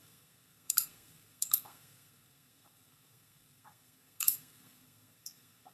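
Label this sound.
computer mouse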